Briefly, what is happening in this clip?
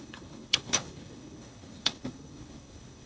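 Plastic arrow-key buttons on a printer's control panel clicking under a fingertip, pressed over and over to scroll through on-screen characters.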